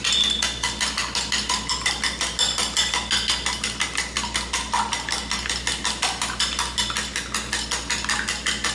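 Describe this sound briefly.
Raw eggs being whisked in a glass bowl.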